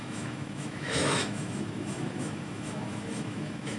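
Marker writing on a whiteboard: faint short strokes, with one louder short breath about a second in.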